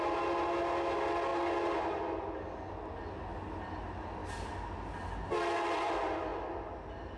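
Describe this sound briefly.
Diesel locomotive horn blowing the grade-crossing signal, long, long, short, long.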